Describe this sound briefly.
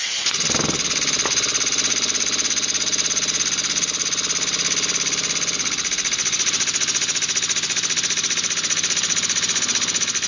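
Small two-cylinder model steam engine, still unfinished, running fast on its one working cylinder on a first trial run: a steady hiss with a rapid, even beat that starts suddenly and keeps up throughout.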